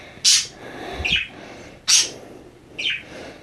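Budgerigar giving short, harsh chirps while held in the hand: two loud calls about a second and a half apart, with softer calls between them.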